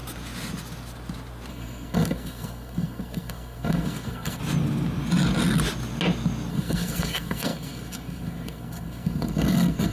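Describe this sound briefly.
Edge beveler shaving the edge of a piece of leather: a series of scraping strokes.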